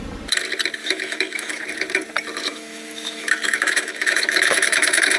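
A screw being driven by hand with a small tool into the furnace inducer motor's sheet-metal mount, where the ground wire attaches: quick metal clicks and scraping that grow louder over the last couple of seconds.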